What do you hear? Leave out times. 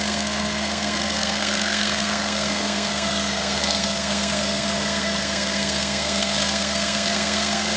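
Rayco RG74 stump grinder running steadily while its cutter wheel grinds into a wooden stump, with a noisy spray of chips over the engine note.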